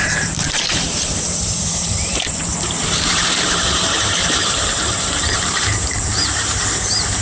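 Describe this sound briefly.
Tropical outdoor ambience: a steady high-pitched insect drone.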